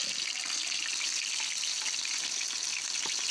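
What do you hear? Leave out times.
Battered walleye pieces frying in oil in a metal tray over a campfire: a steady sizzle with many small crackles and pops.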